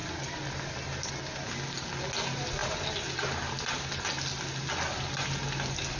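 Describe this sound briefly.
Sliced okra frying in hot oil in a metal kadai, with a steady sizzle.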